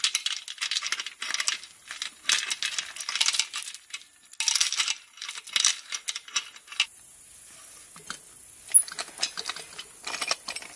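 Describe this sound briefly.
Metal utensils and dishes clinking.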